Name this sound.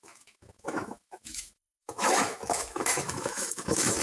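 shrink wrap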